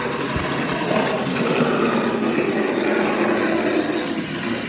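N scale model train running on the layout's track: a steady whirr of its small motor and wheels on the rails.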